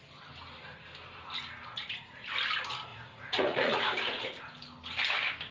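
Water splashing and running, faint at first, then coming in louder uneven bursts from about halfway through, typical of rinsing a bathroom surface with water.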